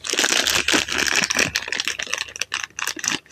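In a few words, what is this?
plastic bag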